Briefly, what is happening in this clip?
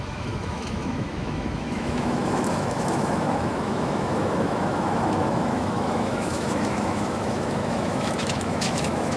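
Steady background hum and noise of a street food stall.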